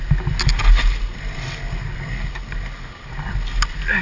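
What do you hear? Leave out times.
A dirt bike lying on its side in dry leaves being wrestled upright, with irregular knocks and thumps.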